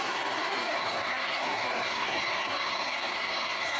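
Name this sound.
magnetic drill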